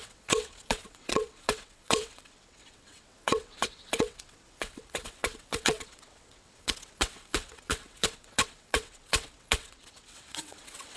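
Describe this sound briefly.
Hatchet chopping into a dead pine log to cut out resin-rich fatwood.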